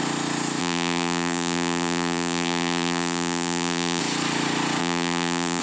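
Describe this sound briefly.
Pressure washer running steadily, its water jet hissing as it blasts the fat and flesh off a muskrat pelt.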